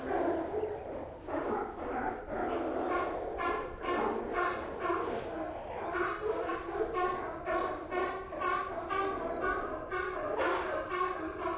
California Sea Lions, recorded municipal wharf 2, Monterey Bay, California